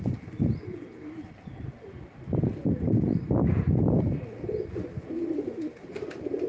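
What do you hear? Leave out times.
A large flock of domestic pigeons cooing continuously in a low, wavering chorus.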